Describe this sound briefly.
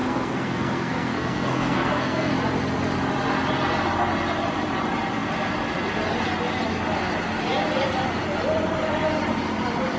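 Steady urban night background.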